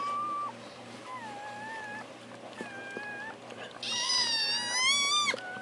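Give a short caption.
Bernese Mountain Dog whining during whelping, a string of short, high, wavering cries.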